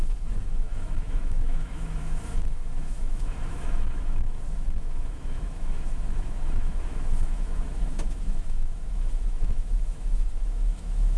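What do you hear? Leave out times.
Mercedes-Benz Unimog's engine and drivetrain heard from inside the cab while driving, a steady deep rumble.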